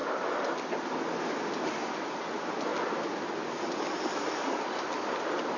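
Steady low hiss of background noise with faint, scattered clicks.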